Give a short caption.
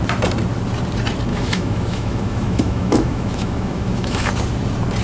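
Paper envelope being handled: crisp rustles of the paper and flap, with a few sharp clicks or taps, over a steady low hum.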